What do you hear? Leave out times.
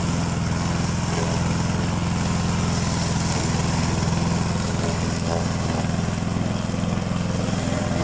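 Small petrol engine of a remote-controlled wheeled brush mower running steadily as the machine drives and mows through long grass.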